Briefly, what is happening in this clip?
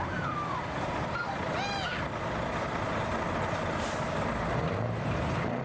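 Heavy truck engines pulling away under hard throttle, led by a Scania 164L's V8 revving with a wavering deep note as it belches black smoke.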